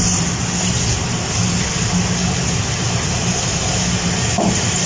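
Kitchen tap running steadily as food is rinsed in a pot under it, with one short sharp sound near the end.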